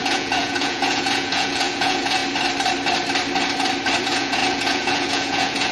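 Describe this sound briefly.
Belt-driven piston air compressor running and pumping air: a fast, even pulsing over a steady hum.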